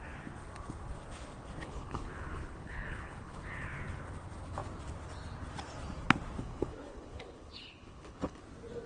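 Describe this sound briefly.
Birds calling in the open air.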